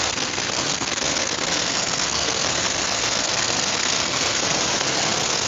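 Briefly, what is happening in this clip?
Niagara Falls pouring past a tunnel portal: a loud, steady rush of falling water, heard from inside the rock tunnel behind the falls.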